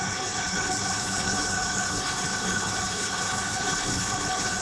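EBM-papst RG148/1200-3633 combustion fan of a Baymak Lectus 115 kW boiler, running steadily at its minimum speed: an even hum with a few thin, constant whining tones. The fan is running smoothly with its repaired, reprogrammed controller board.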